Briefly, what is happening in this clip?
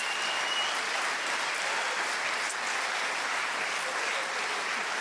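Theatre audience applauding.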